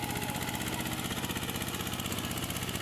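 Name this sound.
tractor engine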